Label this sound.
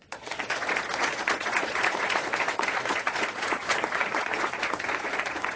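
applause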